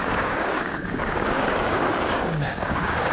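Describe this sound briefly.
Skis scraping and hissing over hard, tracked-up piste snow.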